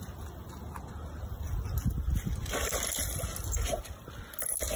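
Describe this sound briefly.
A large dog splashing in shallow water, slapping and sloshing at the surface with its head.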